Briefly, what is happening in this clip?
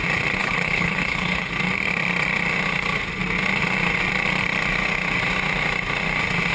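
Single-cylinder Honda GX200-clone engine of a stock-class racing kart running hard, heard from the driver's seat.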